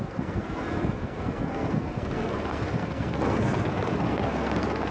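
Wind buffeting the microphone in a steady low rumble, with horses' hooves clopping on an asphalt road, the hoofbeats coming through more clearly from about three seconds in.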